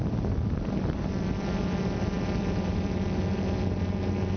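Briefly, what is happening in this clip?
DJI Phantom 2 Vision+ quadcopter's motors and propellers in flight: a steady buzz over a low hum.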